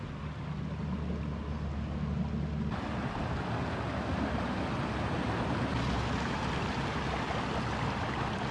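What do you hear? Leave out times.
Shallow woodland stream running over stones and gravel.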